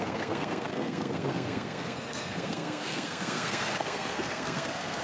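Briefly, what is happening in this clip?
Vehicle driving along a road: a steady rumbling noise with dense crackling and rattling throughout.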